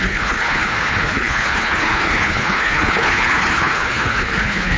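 Nissan NV350's diesel engine idling steadily with an even, unbroken running sound. It keeps running without stalling because the freshly replaced fuel filter and fuel lines were bled full of diesel.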